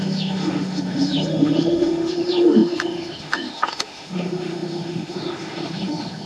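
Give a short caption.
Wild birds calling: many short, quick, falling chirps, scattered through the whole stretch, with a few sharp clicks.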